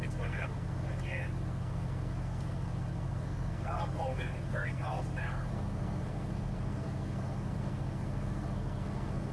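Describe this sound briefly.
Semi truck's diesel engine running steadily at highway speed, heard from inside the cab as a loud, even low drone.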